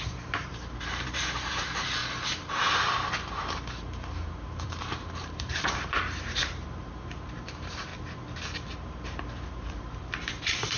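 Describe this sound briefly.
Sheet of printer paper being handled and folded by hand on a tabletop: rustling and sliding, with sharper crinkles and taps as the folds are creased.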